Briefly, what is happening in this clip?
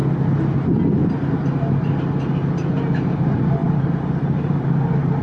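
Harbour tug's diesel engine running steadily under tow load, a low droning hum heard across the water.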